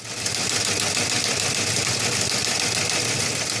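A steady low mechanical rumble, like an engine running, with rapid even ticks about six or seven a second; it fades in at the start and speech begins at the very end.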